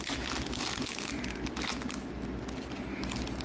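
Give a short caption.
Foil wrapper of a 2021 Score football card pack being torn open and crinkled by hand.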